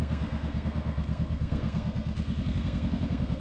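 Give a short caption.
Honda Rebel 500's 471 cc parallel-twin engine running steadily at low revs with an even pulsing beat, as the bike creeps along in low gear.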